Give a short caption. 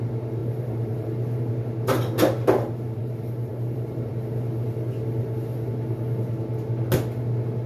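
Kitchen knocks and clicks over a steady low hum.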